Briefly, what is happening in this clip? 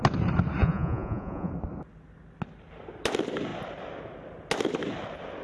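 Rifle gunfire on a firing range.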